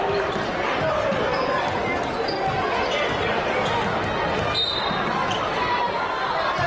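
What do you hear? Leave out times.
Basketball game sound in a large gym: a ball bouncing on the hardwood court over the steady chatter and calls of the crowd and players.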